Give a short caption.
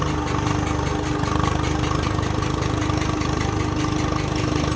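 Eicher 380 tractor's diesel engine running under load as it pulls a loaded trolley through a flooded, muddy field.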